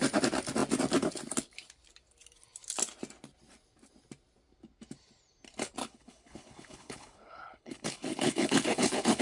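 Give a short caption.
Small folding hand saw cutting notches into a plastic mousetrap base: four spells of quick back-and-forth sawing strokes with short pauses between them.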